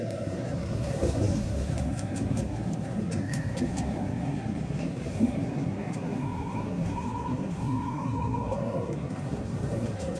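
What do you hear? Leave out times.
Tram's electric traction drive whining as it pulls away.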